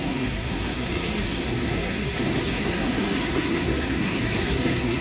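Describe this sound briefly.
Freight train of tank cars and boxcars rolling past: a steady, unbroken noise of steel wheels running on the rails.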